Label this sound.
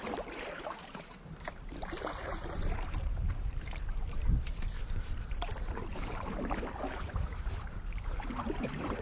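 canoe paddling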